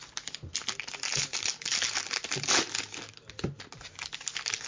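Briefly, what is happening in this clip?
Foil trading-card packs being torn open by hand, their wrappers crinkling and crumpling in irregular bursts.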